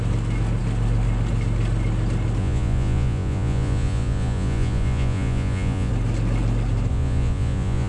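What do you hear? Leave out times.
Fishing boat's engine running steadily, a loud, even low drone with no change in speed.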